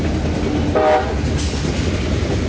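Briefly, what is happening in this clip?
Approaching CSX diesel freight locomotive, its engine rumble growing louder, sounding its air horn in two long blasts.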